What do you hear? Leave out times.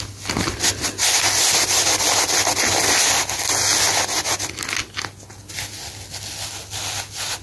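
Kinetic sand crunching and crumbling as it is broken up by hand and pressed with a plastic mold.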